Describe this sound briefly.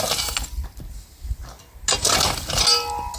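Hard objects being handled, clinking and scraping in short bursts, some with a brief metallic ring.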